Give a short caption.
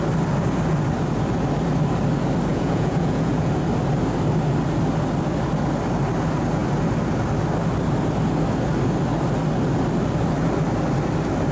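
Steady cabin drone of an Airbus A330-200 in flight: engine and airflow noise heard from inside the passenger cabin, an even rushing sound with a low hum underneath.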